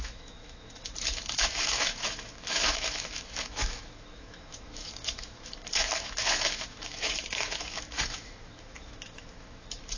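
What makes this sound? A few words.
foil wrapper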